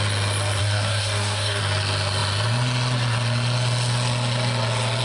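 International Harvester pulling tractor's diesel engine running flat out under full load as it drags a weight-transfer sled, a loud steady drone that steps up in pitch about halfway through, with a faint high whine rising slowly above it.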